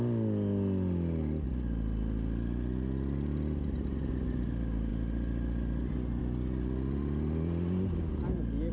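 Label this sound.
motorcycle engine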